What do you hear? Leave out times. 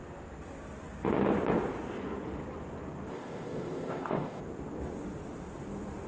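Aerial firework shells bursting in separate bangs.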